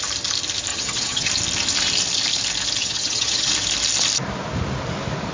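Whole marinated chicken leg frying in oil in a pan on a slow flame: a steady, crackling sizzle. It cuts off suddenly near the end, leaving a quieter low background.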